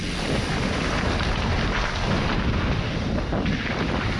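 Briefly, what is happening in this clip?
Wind buffeting the microphone as a mountain bike rides fast down a rocky trail, with the tyres and frame knocking and rattling over rocks.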